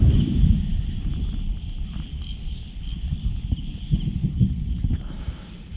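A high, steady insect trill that breaks off briefly a few times, with soft rustling and handling in the grass, loudest in the first second and again about four to five seconds in.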